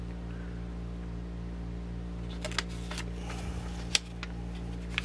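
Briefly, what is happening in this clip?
Pages of an old book being turned by hand.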